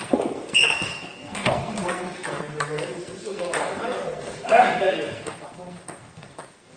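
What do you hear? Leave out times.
Table tennis balls clicking off rackets and tables in a rally, an irregular run of sharp ticks, with people talking in the background.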